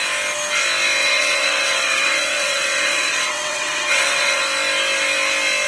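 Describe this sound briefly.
A ceramic dry-squaring machine's diamond cup wheels grinding the edges of ceramic tiles without cooling water: a loud, steady grinding with high whining tones.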